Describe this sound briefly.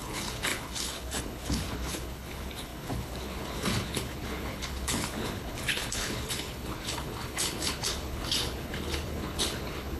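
Close-miked chewing and mouth sounds of someone eating fried sausages.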